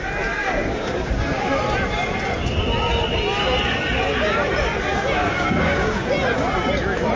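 Several people talking indistinctly in the background, their voices overlapping into faint chatter.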